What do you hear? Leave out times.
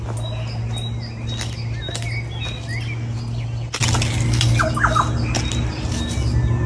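Birds chirping and calling, many short calls, over a steady low machine hum.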